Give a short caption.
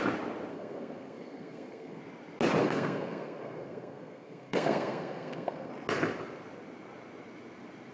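Aerial fireworks bursting one after another, each sharp bang trailing off in a long echo.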